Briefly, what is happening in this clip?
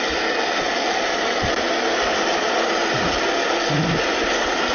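Steady, loud static-like noise, like a hair dryer, with scattered soft low thumps.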